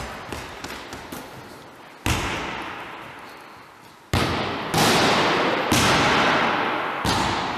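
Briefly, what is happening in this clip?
Volleyball struck by hand in repeated serves and thudding off the floor and walls of a large gym, each hit ringing out in a long echo. About nine sharp thuds.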